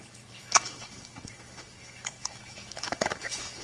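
A dog eating treats: a few scattered sharp crunches and clicks, the loudest under a second in and a quick cluster just after three seconds.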